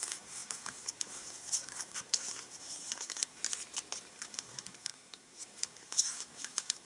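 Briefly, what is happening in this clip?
Origami paper being folded and creased by hand: irregular crinkling and rustling of the paper, with short sharp crackles and scratches as the folds are pressed flat.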